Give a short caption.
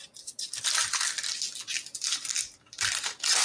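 Foil wrapper of a Topps Chrome baseball card pack being torn open and peeled back.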